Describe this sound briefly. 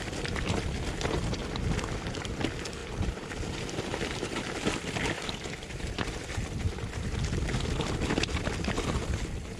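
Mountain bike riding down a rocky forest singletrack: tyres rolling and crunching over dirt, leaves and loose stones, with frequent rattles and knocks from the bike and a low rumble of wind noise.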